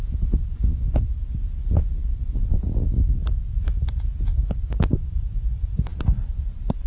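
Low rumble of wind and handling noise on a handheld camera's microphone, with irregular clicks and knocks as the camera is carried along. The sharpest knocks come about two seconds in and again near the middle.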